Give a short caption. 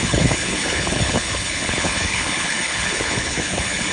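LMS Jubilee class steam locomotive 45596 Bahamas standing with steam hissing steadily from it, over a low rumble and a few irregular knocks.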